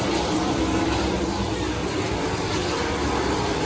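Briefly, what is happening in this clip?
A field of 410 sprint cars racing on a dirt oval, their 410-cubic-inch V8 engines running loud and unbroken.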